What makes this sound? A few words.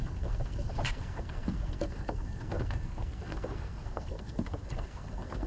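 boat on water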